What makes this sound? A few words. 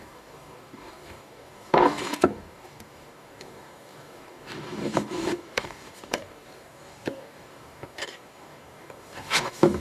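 wooden board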